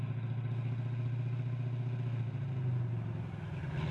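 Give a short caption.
Heavy demolition machine's diesel engine running hard, its speed rising and falling under load.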